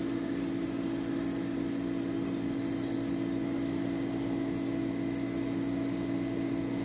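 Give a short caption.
Reef aquarium equipment running: a steady electric hum and whir of pumps with a constant low drone and an even hiss, unchanging throughout.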